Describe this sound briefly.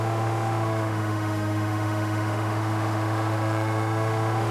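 A river boat's engine running loudly and steadily under way, with water noise.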